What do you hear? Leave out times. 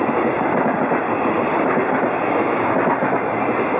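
Freight train hauled by an EF65 electric locomotive rolling past at low speed just after departure.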